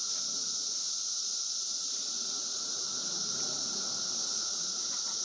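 Chorus of 17-year periodical cicadas: a steady, unbroken high-pitched buzz with a fainter lower drone beneath it.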